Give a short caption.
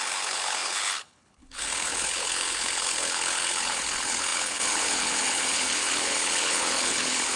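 Dewalt Atomic DCS369 20-volt compact reciprocating saw with its stock Dewalt blade cutting up tree branches.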